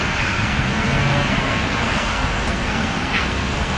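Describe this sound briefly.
Street traffic: cars and a bus passing on the road, a steady hum of tyres and engines with low rumbles swelling as vehicles go by.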